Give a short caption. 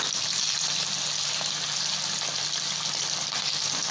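Batter-coated mandeli fish deep-frying in hot oil: a steady sizzle, the fish fried golden and crisp.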